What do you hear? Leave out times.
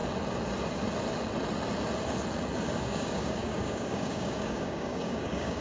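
Lighter torch flame burning with a steady, even rushing hiss while it heats steel to melt plumber's solder.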